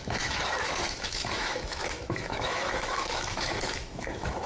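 A spatula stirring and tossing pasta in a pot, with a run of quick clicks and scrapes of the utensil against the pot's sides.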